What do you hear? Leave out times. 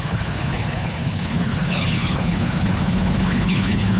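A low, steady rumble of the kind road traffic or an engine makes, growing slightly louder, under a steady high-pitched drone.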